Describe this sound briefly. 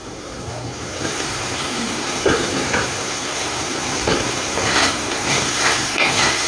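Diced chicken and bell peppers sizzling in a stainless steel pan, stirred with a wooden spatula that scrapes and knocks against the pan at irregular moments.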